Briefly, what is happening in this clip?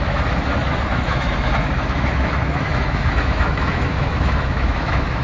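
Dewatering vibrating screens running under load, shaken by twin vibration motors: a loud, steady mechanical din with a heavy low rumble that carries on without a break.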